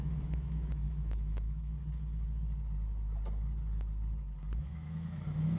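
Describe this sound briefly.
A 1972 Camaro's 350 V8 with headers, heard from inside the cabin while driving.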